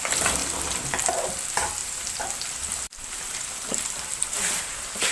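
Breadcrumb-coated chicken wings deep-frying in hot oil in a wok: a steady sizzling hiss with small crackles and pops, briefly broken about three seconds in.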